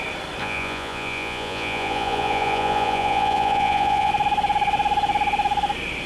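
Night ambience of crickets chirping in even pulses, about two a second. A steady wavering tone rises in about one and a half seconds in and fades out near the end.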